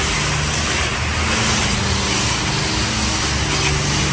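High-pressure car wash wand spraying water onto a car's body and wheel: a steady hiss of spray with a steady low hum underneath.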